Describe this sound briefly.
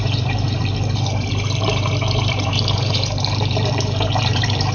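A small water-circulation pump runs with a steady low hum.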